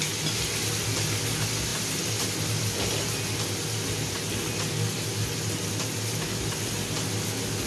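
Fish sizzling in hot oil in a wok, a steady hiss, over a constant low hum.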